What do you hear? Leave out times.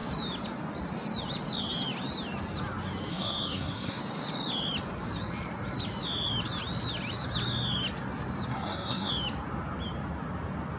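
A flock of many small birds chirping and twittering densely, their quick rising and falling calls overlapping.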